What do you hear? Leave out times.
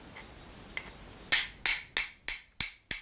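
A hand-forged steel fire striker struck against a flint, throwing sparks onto a cotton pad.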